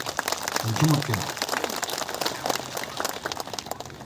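Audience applauding, a dense patter of many hands clapping that gradually dies down toward the end.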